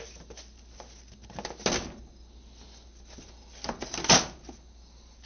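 A few scattered clunks and knocks of handling, with two sharper ones about one and a half seconds in and near the end, the second the loudest. No engine is running.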